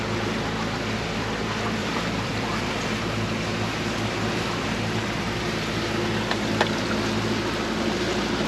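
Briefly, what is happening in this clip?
Boat engine running steadily under way, a constant hum over the rush of wind and water.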